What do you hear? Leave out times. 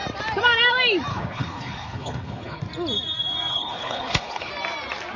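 Youth basketball game in a large indoor arena: high-pitched shouts, a basketball bouncing on the hardwood, and sneakers squeaking.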